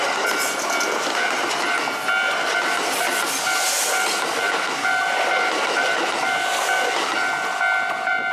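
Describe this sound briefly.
Japanese level-crossing warning bell ringing in a steady, even pulse.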